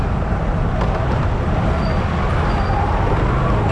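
Street traffic noise: a steady low rumble of vehicle engines and tyres on the road.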